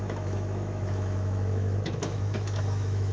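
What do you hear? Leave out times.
Steady diesel engine drone of a small tracked excavator at work digging and loading soil, with a few sharp knocks scattered through.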